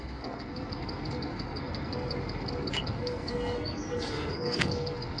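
Alternator from a BMW N47 diesel, off its belt, its pulley spun by hand: a steady whir with rapid, evenly spaced chirps, from the alternator's worn bearings.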